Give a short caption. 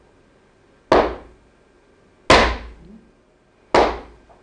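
Flamenco shoes striking a wooden floor in a footwork exercise that speeds up.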